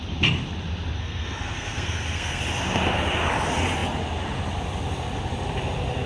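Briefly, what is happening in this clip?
Double-stack container cars of a freight train rolling past at close range.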